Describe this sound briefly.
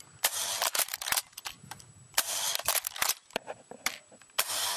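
KTW Ithaca M37 sawed-off spring airsoft pump shotgun being handled, pumped and fired: sharp mechanical clacks of the pump action and the snap of each shot.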